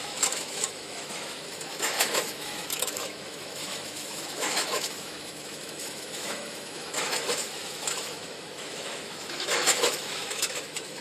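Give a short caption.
Multihead weighing and packing machine cycling, with batches of plastic parts clattering against its stainless-steel hoppers and chute.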